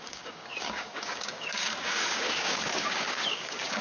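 Irregular knocks and clatter of gizzard shad bait being handled on a wooden cutting board in a boat, with a few short high chirps between them.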